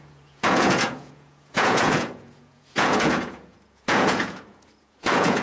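Six heavy slam-like impacts, evenly spaced about a second apart, each dying away within half a second with a faint low ring.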